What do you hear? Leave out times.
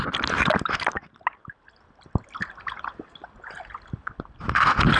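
Water sloshing and splashing against a waterproof camera housing held at the surface of a river, in irregular bursts with quieter gaps between them.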